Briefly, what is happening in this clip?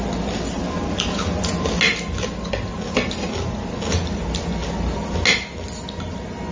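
Metal spoon and fork clinking and scraping against a plate while food is cut and scooped, with scattered sharp clicks.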